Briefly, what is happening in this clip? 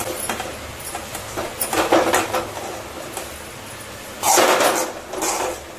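Metal spatula scraping and knocking against an aluminium kadhai while spiced mashed-potato filling is scooped out onto a steel plate, in several short strokes.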